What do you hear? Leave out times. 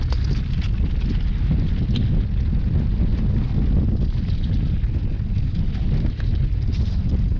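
Wind buffeting the microphone of a helmet-mounted camera on a mountain bike descent, a loud, steady low rumble. Short clicks and rattles from the bike rolling over the rough dirt trail are scattered through it.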